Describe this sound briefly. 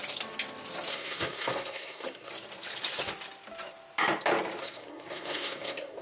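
Water from a kitchen tap running and splashing in a stainless sink.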